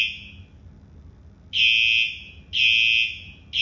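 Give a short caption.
School fire alarm horn sounding the temporal-three evacuation pattern.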